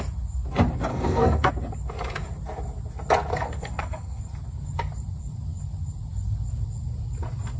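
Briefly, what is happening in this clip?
Hand tools working the 10 mm mounting bolt of an oil catch can bracket: scattered metallic clicks and knocks.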